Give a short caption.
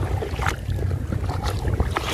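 Wading steps through shallow seawater in rubber boots, splashing irregularly, over a steady rumble of wind on the microphone.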